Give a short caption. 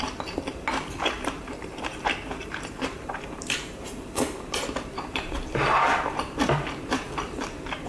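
Close-miked eating: a spoon clinks and scrapes against a small bowl and a pan, with chewing of stir-fried octopus, pork belly and noodles.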